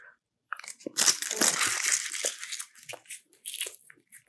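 Crinkling and crushing of a chocolate bar's wrapper as it is handled: one long crinkle about a second in, then a few shorter ones.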